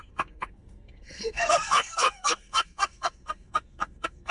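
A man laughing loudly in rapid, even pulses, about five a second. The laughter breaks off briefly about a second in, then comes back louder.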